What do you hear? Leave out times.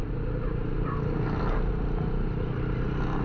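A small engine running steadily at an even speed, with a steady hiss over it.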